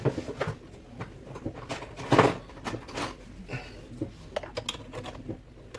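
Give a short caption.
Irregular clicks and taps of a screwdriver and fingers on the plastic parts of a partly dismantled Saeco Xsmall espresso machine.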